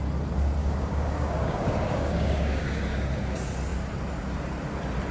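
Street traffic: a steady low rumble of vehicle engines, with a hiss that starts suddenly about three and a half seconds in.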